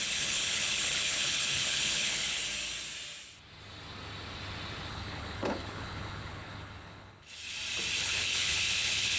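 A steady hiss, heard in two stretches of three to four seconds with a quieter low hum and one short chirp between them.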